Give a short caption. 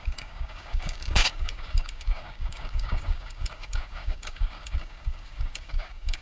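Mountain bike jolting over rough trail.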